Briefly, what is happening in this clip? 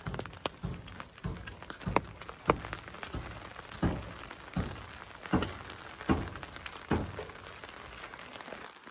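Steady rain falling.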